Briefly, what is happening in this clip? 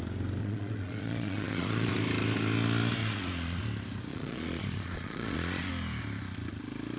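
Small motorcycle engine running at low revs as the bike labours through deep mud.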